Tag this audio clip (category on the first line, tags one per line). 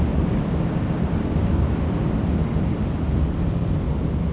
Soundscapes > Nature
recording
Puchuncavi
cave
sea
Chile
south
Valparaiso
america
field